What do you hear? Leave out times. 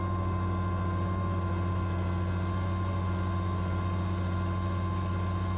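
Oliver 77 tractor's six-cylinder engine running steadily while pulling a plow.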